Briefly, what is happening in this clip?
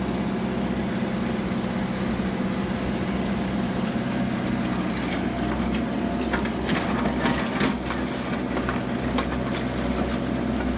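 Mahindra tractor's diesel engine running steadily under load while a rear box blade drags through slag gravel.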